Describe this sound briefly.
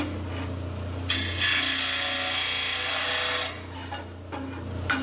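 Cutting torch hissing steadily as it finishes a cut through steel plate.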